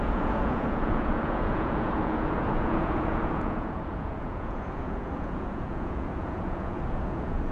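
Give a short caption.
Embraer E-Jet regional jet's twin turbofan engines running on final approach as it passes low overhead.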